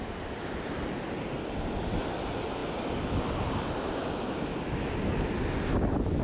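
Ocean surf breaking and washing over a rocky shoreline in a steady wash, with wind rumbling on the microphone, a little stronger near the end.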